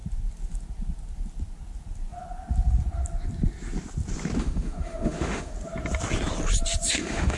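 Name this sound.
footsteps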